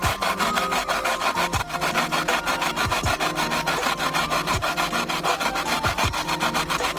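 Unpeeled daikon radish grated on a clear plastic grater: fast, even rasping strokes, several a second, as the radish is rubbed back and forth over the teeth to make grated daikon.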